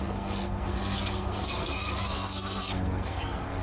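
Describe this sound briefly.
Small electric RC crawler truck's motor and gearbox whirring steadily as it crawls over moss and leaf litter.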